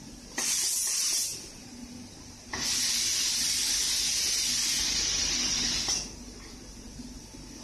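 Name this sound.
spray gun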